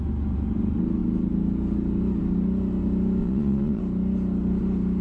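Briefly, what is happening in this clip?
A 1000 cc ATV engine running at low, even speed, its note dropping and picking back up a few times as the throttle changes.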